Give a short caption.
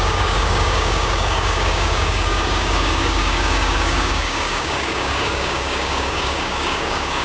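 Slow boat's inboard engine running loud and steady, heard up close at the open engine compartment.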